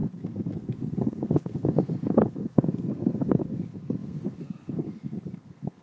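Wind buffeting the microphone in irregular gusts, a rough low rumble that eases off near the end.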